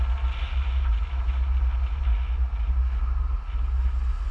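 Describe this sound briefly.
A vehicle travelling along a road, heard through a mounted camera's microphone as a steady, heavy low rumble of wind and road noise.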